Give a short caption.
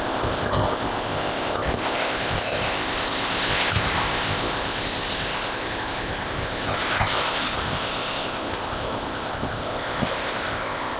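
Muddy floodwater from a cloudburst rushing across a road, a steady rush of water.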